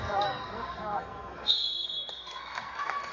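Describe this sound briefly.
Basketball game in a gym: talking and shouting from spectators and players, with a basketball bouncing on the hardwood court.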